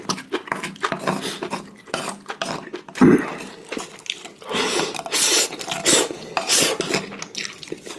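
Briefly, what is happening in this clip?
Close-miked eating: wet chewing and slurping of mouthfuls of spicy braised kimchi with beef large intestine and rice, with the wooden spoon knocking and scraping on the dishes now and then.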